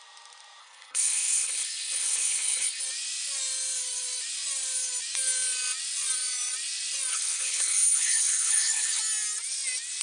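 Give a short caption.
Angle grinder with a cut-off disc cutting thin sheet steel, its whine dipping in pitch again and again as the disc bites and recovering between cuts.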